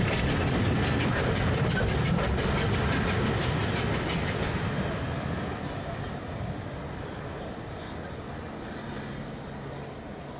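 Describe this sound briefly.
LNWR Webb Coal Tank no. 1054, a small steam tank locomotive, pulling out with its vintage coaches.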